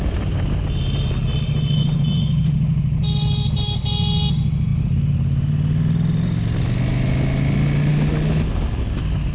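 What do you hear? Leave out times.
Motorcycle engine running while riding, its pitch climbing and dropping several times as it speeds up and shifts, with wind noise on the microphone.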